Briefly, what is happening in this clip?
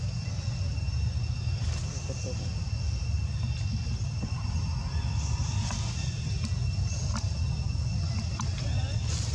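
Outdoor ambience: a steady high-pitched two-tone drone over a low rumble.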